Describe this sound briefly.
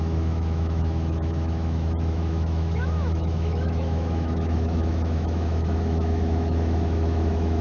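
Cessna 172K Skyhawk's four-cylinder engine and propeller at takeoff power, heard from inside the cabin.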